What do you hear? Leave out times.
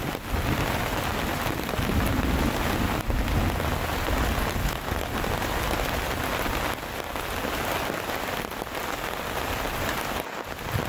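Steady rain falling.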